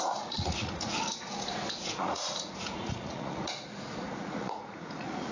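A small metal spoon stirring a bowl of grated coconut mixture, scraping and clinking against the bowl at an uneven pace.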